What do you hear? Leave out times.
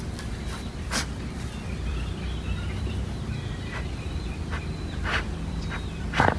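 A dog nosing about in dry grass and fallen branches: a few short rustling noises over a low steady rumble.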